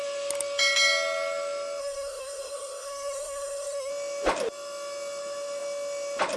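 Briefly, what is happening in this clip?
Small electric motor of a homemade toy borewell drilling rig running with a steady high whine.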